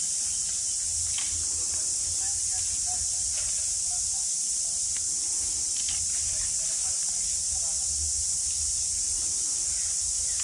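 Steady, unbroken high-pitched hiss of an insect chorus, with a few faint clicks.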